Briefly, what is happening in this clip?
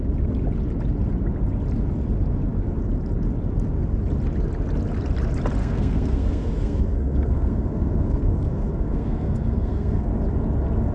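Steady low rumble of wind on the microphone over harbour water washing against the rocks.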